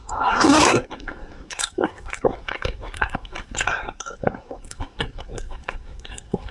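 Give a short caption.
Close-miked chewing of soft, sticky rice balls: a steady run of wet, clicking mouth sounds.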